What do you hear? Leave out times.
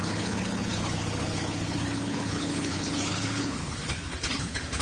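Harley-Davidson Fat Boy's air-cooled V-twin engine idling.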